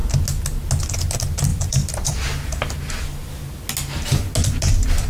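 Computer keyboard keys clicking in irregular spurts of typing.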